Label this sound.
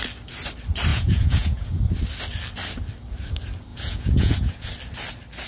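spray can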